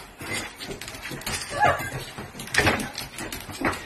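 Excited golden retriever whining in short rising and falling cries, with several sharp knocks and scuffs from the dogs moving about the tiled floor and food bowls.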